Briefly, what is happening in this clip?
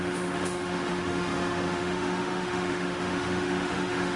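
Hitachi ZX800 excavator's diesel engine running steadily.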